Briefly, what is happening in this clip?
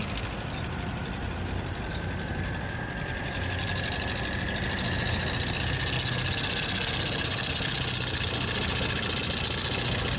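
Boat engine running steadily with a deep hum.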